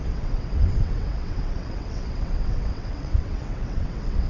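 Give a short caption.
Background noise with no speech: a steady, high-pitched whine or trill over a low, uneven rumble, with a couple of soft low thumps.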